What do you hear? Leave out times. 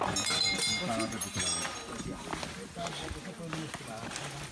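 Indistinct voices of people talking in the background.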